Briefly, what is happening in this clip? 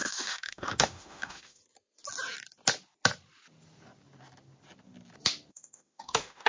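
Close handling noises of electrical wires and clear plastic tubing: crinkling, rustling and tearing sounds with scattered sharp clicks, broken by abrupt drops to silence.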